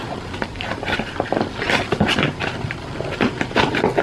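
Fingernails picking at and peeling the seal sticker on a small cardboard cosmetics box while it is handled: a run of light, irregular scratches, clicks and rustles.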